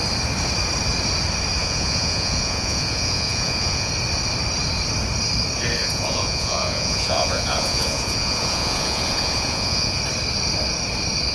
Soundscapes > Urban
crickets and cars
it's serene when it's not game day own sound recorded with iphone 16 pro voice memos app